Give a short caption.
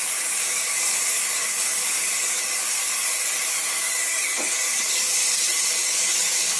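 Sawmill band saw running steadily and ripping a long thin plank, a loud high hiss over a steady whine.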